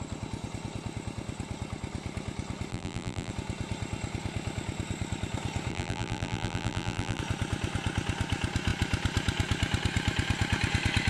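Single-cylinder Yanmar diesel of a Quick G1000 two-wheel hand tractor chugging with an even, rapid beat while plowing, growing steadily louder as it comes closer. It cuts off abruptly near the end.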